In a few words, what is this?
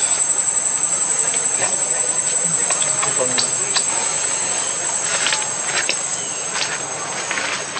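insect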